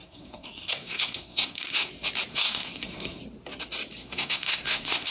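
A knife slicing along a green banana leaf stalk as the fibrous flaps are cut and torn loose: a run of short, crisp cutting and tearing sounds coming in irregular clusters.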